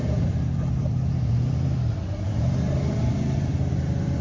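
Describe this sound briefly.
Duramax diesel engine of a GMC Sierra HD pickup revving hard under load as it tries to pull a stuck motorhome out on a tow strap, its tyres spinning and digging in soft sand.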